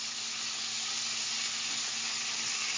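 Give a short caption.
Pork chops sizzling steadily as they fry in oil in a stainless steel pan, an even crackling hiss.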